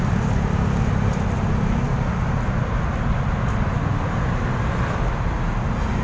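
Steady low background rumble with no distinct events, the kind of hum heard in a city park.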